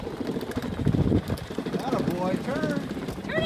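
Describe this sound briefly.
A child's battery-powered ride-on toy pickup truck rolling over rough asphalt, its hard plastic wheels giving a steady rough rumble.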